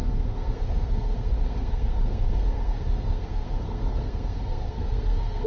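Low steady rumble as the Tesla Model Y creeps forward, then about five and a half seconds in a single beep from the park-assist chime, the proximity warning as the car nears the curb.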